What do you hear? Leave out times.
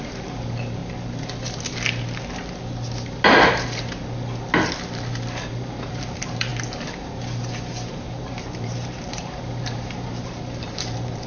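Wooden spoon knocking and scraping on glass as a sticky peanut-butter cornflake mixture is scooped from a bowl into a glass baking dish. There are a few sharp knocks with light clinks between them.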